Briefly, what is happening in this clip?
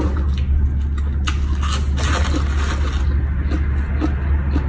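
Close-up chewing of a mouthful of raw vegetables with fish chili dip: small crunches and wet clicks scattered through, over a steady low hum.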